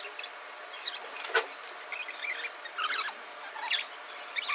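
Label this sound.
squeaks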